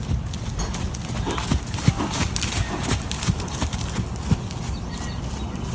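Hoofbeats of an Oldenburg mare trotting on a sand arena, a run of soft, irregular thuds that grow loudest as she passes close by in the middle.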